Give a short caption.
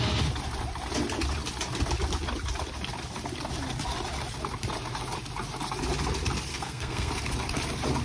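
A crowded flock of domestic pigeons cooing and flapping their wings.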